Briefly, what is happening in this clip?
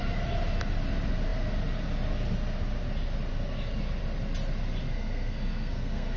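Electric commuter train heard from inside the driver's cab, running with a steady rumble of wheels on rail while the traction motor whine slowly falls in pitch as it slows into a station.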